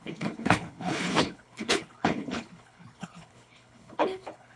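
Handling noises from reaching into a mouse cage: several sharp knocks and clatters, with a brief rustle lasting about half a second, about a second in.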